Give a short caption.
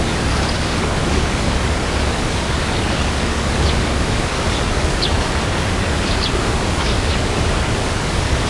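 Outdoor ambience.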